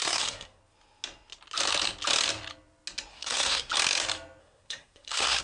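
Cordless impact driver hammering bolts tight in a string of short bursts with brief pauses between, each trigger pull running half a second to a second.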